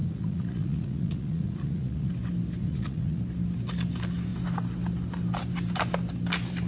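Paper page of a picture book being handled and turned, a cluster of short crisp rustles and clicks from about halfway through, over a steady low hum.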